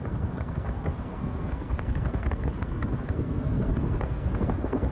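Steady rumble and wind buffeting the microphone from a car driving at speed, with rough crackling from the wind.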